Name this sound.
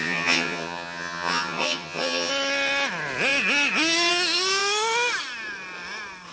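RC nitro engine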